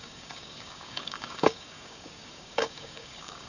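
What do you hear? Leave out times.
Scattered clicks and light knocks of folding camp furniture being handled, unfolded and set down on gravel.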